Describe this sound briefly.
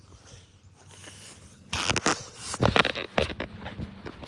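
Golf cart being driven.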